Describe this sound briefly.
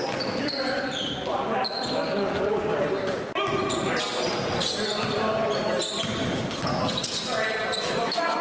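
A vocal track, a rapped voice running without pause, with a basketball bouncing on a gym floor.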